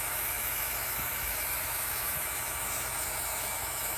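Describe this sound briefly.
Handheld electric heat gun running steadily, its fan blowing hot air over a leather sneaker.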